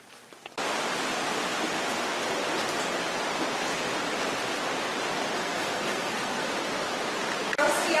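A steady, even rushing noise that starts abruptly about half a second in and holds unchanged until just before the end.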